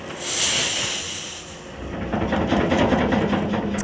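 Cat K Series small wheel loader dumping loose material from its raised bucket: a hissing pour starts about half a second in and fades out, then the machine's engine keeps running with a low, steady sound.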